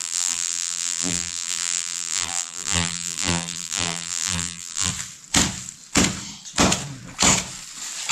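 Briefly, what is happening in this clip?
Rhythmic knocking.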